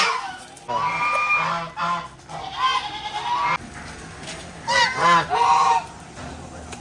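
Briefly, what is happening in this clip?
A flock of white domestic geese honking loudly.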